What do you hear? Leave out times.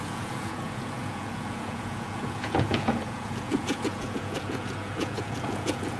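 Ground beef, onion and sweet corn sizzling in a hot pan while a wooden spatula stirs them.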